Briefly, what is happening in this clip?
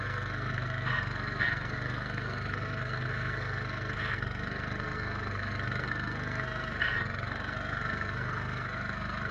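Case 442 garden tractor's engine running steadily, driving a front-mounted snowblower that throws snow. A few brief knocks sound over the steady running.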